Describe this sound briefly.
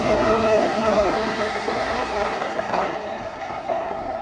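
An E233 series electric commuter train runs through the station at speed without stopping. Its running noise.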